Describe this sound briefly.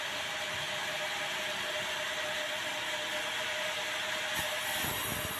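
Sawmill band saw running through a large log of dry, very hard bengkirai (yellow balau) timber: a steady hiss with a constant tone.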